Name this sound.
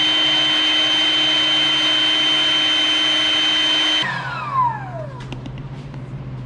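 electric motor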